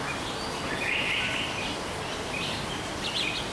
水上巷, 埔里鎮桃米里, Nantou County - Morning in the mountains
Morning in the mountains, Bird sounds, Traffic Sound, Frogs chirping
Zoom H2n MS+XY